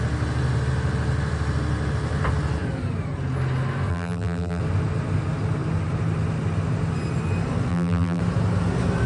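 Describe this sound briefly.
Vögele Super 1800-3i asphalt paver's diesel engine running steadily.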